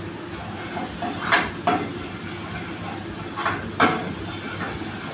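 Cooking utensil clinking and scraping against a metal frying pan as chopped chicken stuffing is stirred. There are a few sharp knocks about a second in and again about three and a half seconds in, over a steady kitchen background hum.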